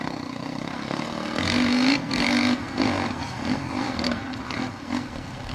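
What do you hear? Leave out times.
Yamaha YZ450F's single-cylinder four-stroke engine revving up and down again and again as the bike is ridden hard round a dirt motocross track, with wind noise and knocks from the rough ground.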